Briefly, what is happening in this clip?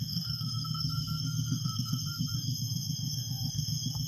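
Yamaha Vega ZR's 110 cc single-cylinder four-stroke engine idling steadily on its stock exhaust, a low, even pulsing.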